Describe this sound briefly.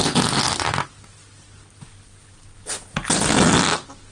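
Salmon-pink rubber whoopee cushion squashed again and again, under a person sitting on it and under pressing hands, giving a series of about six fart noises. Some are long and rapidly fluttering, others short.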